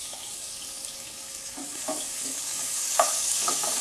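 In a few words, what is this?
frying onions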